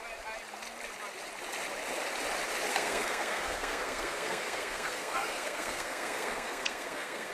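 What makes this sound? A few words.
surf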